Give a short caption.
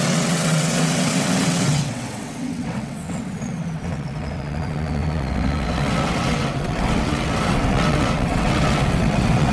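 Hot farm pulling tractor's turbocharged diesel engine running wide open under load.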